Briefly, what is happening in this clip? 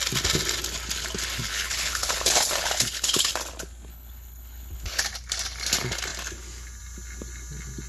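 Battery-powered Thomas & Friends toy engines pushing head-to-head on plastic track, their motors and wheels making a steady rattling clatter.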